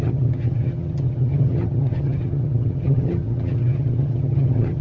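Steady drone of a 1981 Ford Mustang's 200 inline-six at cruise, heard from inside the cabin, with an even hiss of tyre and road noise from the snow-covered road.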